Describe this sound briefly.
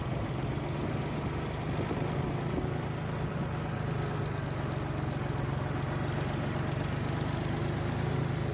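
John Deere 5050D tractor's three-cylinder diesel engine running steadily under load as the four-wheel-drive tractor pulls a plough through the soil, heard close up from the tractor.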